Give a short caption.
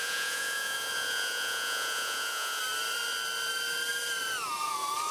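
FPV drone's electric motors and propellers whining close to the onboard camera.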